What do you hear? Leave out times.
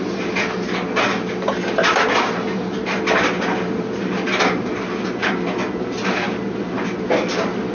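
Screwdriver and small steel parts clicking, tapping and clinking against the underside of a 1914 Singer 127 sewing machine as its bottom mechanism is put back together. There is a string of light clicks.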